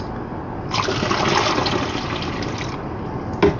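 Hibiscus drink (zobo) being poured into a plastic bottle, a rushing pour starting about half a second in and tailing off. A short sharp knock comes near the end.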